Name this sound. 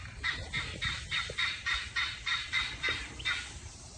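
bird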